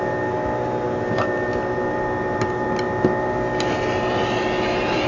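A 60 mm Olfa rotary cutter rolling along the edge of an acrylic ruler through cotton fabric on a cutting mat, a faint rasping hiss from about three and a half seconds in to near the end, after a few light clicks as the ruler is set in place. A steady hum runs underneath.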